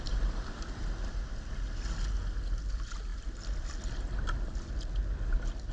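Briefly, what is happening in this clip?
Wind buffeting the microphone, over water splashing and lapping against a sea kayak's hull as it is paddled through choppy sea.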